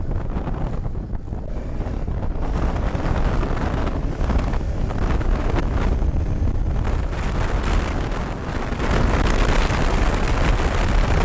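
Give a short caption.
Wind rushing over a helmet-camera microphone on a motorcycle at speed, with the bike's engine running underneath. The rush swells and eases a few times.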